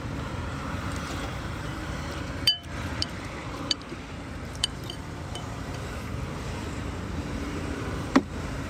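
A metal spoon and chopsticks clinking against a ceramic soup bowl: about six sharp, briefly ringing clinks, the loudest near the end, over the steady low rumble of road traffic.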